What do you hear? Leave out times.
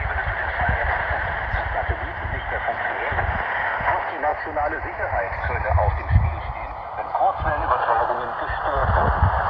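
A shortwave AM broadcast of Radio DARC on 6070 kHz: a voice coming through the small speaker of a Kenwood TH-D74 handheld receiver fed by a tuned ferrite rod antenna. The sound is narrow and radio-like, with dips drifting slowly through the higher tones.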